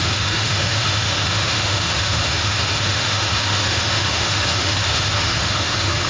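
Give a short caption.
Chicken pieces frying in a pan with a steady sizzle as the chicken cooks off its water, over a steady low hum from the kitchen range hood's extractor fan.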